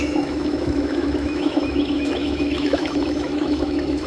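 Boat's Johnson outboard motor running steadily, pushing the boat slowly along.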